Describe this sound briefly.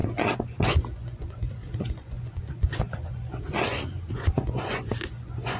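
Fox chewing fish.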